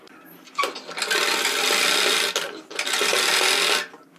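Sewing machine stitching in short runs: it starts about half a second in, breaks briefly near the middle, stops again for about half a second, then starts up once more.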